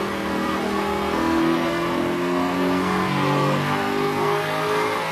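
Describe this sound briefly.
Freshened Pro Power racing engine running hard under test, its pitch wavering as it is held at high revs.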